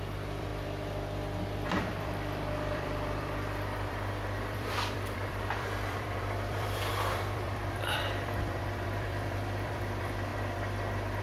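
Steady electric hum of small aquarium pumps running in plastic fry tanks, with one sharp click about one and a half seconds in and a few faint knocks later.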